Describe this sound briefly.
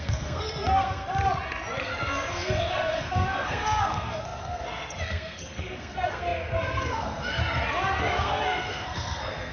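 Basketball game in a gym: a ball bouncing and players' feet on the hardwood court, under continuous overlapping shouts and chatter from players and spectators, echoing in the large hall.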